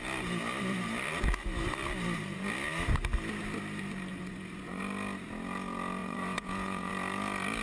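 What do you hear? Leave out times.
Yamaha sport quad's single-cylinder four-stroke engine revving hard and falling back again and again as it is ridden fast through the gears, with wind rushing over the microphone.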